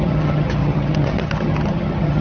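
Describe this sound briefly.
A cat eating wet food.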